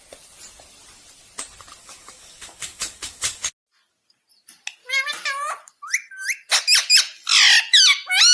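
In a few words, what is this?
parrot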